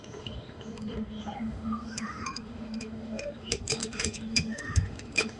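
A metal spoon stirring iced coffee in a tall drinking glass. In the second half it clinks rapidly against the glass and ice in a quick run of sharp clicks, after milk is poured in at the start.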